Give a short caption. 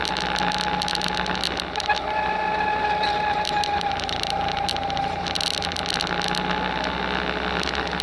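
Go-kart engine running steadily under throttle, heard from a camera mounted on the kart, its pitch gliding gently up and down through the corners.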